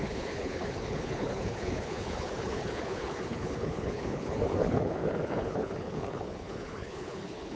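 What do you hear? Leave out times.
Heavy typhoon surf breaking and washing up a sandy beach, mixed with wind buffeting the microphone.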